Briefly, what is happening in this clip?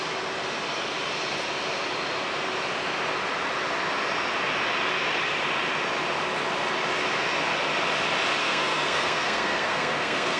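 Boeing 747SP's four jet engines running at taxi power.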